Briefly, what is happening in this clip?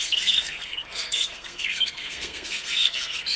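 A flock of exhibition budgerigars chattering, a dense run of quick chirps and squawks.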